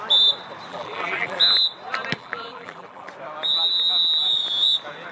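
Referee's whistle blown three times for full time: two short blasts, then one long blast of about a second and a half. Players' voices shout between the blasts, and there is a sharp knock about halfway through.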